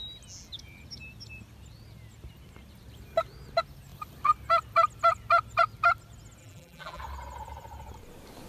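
Wild turkey yelping: two single yelps, then a run of seven at about four a second. A fainter, longer call follows about a second later.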